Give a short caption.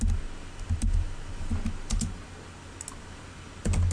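Computer keyboard keystrokes, entering dimensions for a box being drawn in CAD software: separate clicks with dull thumps, spaced irregularly.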